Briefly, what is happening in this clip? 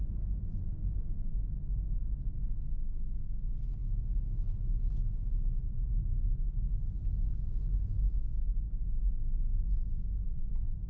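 Low, steady rumble of a BMW car driving slowly, heard from inside the cabin, with brief high hissing sounds now and then.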